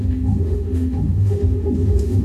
berlin, paul-lincke-ufer: hardwax - the city, the country & me: hardwax record store
the city, the country & me: march 10, 2011
Berlin, Germany, 10 March, 18:04